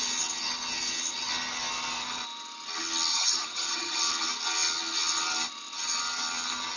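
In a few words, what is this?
wood lathe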